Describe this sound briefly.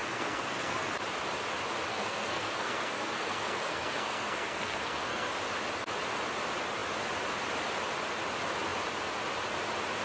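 Steady heavy rain, an even unbroken hiss.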